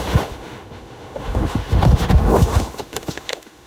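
Handling noise from the recording phone as it is moved with its lens covered: rustling and rubbing with dull thumps, loudest in the middle, then a few sharp clicks near the end.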